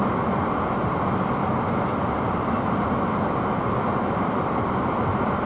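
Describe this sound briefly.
Steady low rumble of idling vehicle engines, heard from inside a stopped car's cabin.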